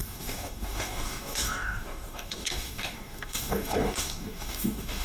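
Sharp metallic clicks and knocks from a flat-head screwdriver being levered between a motorcycle rear shock absorber's coil spring and its top fitting to push the spring down. The loudest click comes about one and a half seconds in, with a cluster of knocks around four seconds in.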